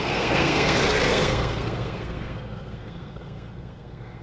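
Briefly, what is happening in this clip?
Road traffic passing close on an open highway.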